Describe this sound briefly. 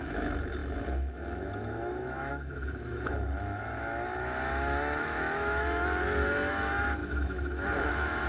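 Onboard sound of the Death Buggy's engine: idling steadily.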